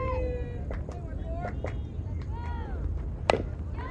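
A softball bat hits a pitched ball with one sharp crack about three and a half seconds in. Players shout short calls across the field before the hit.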